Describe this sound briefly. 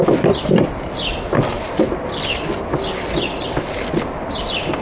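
A spoon knocking and scraping against a plastic bowl while minced meat and chopped herbs are stirred together: irregular clicks and knocks.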